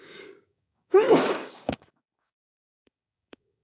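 A person with a cold sneezes once: a short breathy intake of breath, then one loud sneeze about a second in.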